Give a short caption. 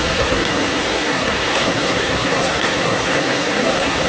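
Spoons and forks clinking against ceramic plates now and then while people eat.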